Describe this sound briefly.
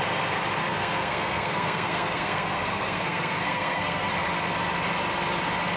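Scania truck's diesel engine running steadily under way, with road noise.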